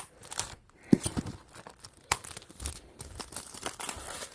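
Plastic shrink-wrap being torn and crinkled off a 4K Blu-ray case, with a few sharp knocks from handling near the start.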